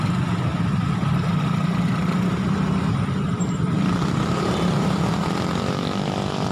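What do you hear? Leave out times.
Idling motorcycle engines in stopped traffic at a red light: a steady low engine hum with road noise.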